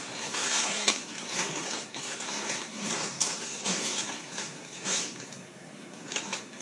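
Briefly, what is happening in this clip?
Plastic kit parts bags crinkling and small parts clicking as they are handled on a desk.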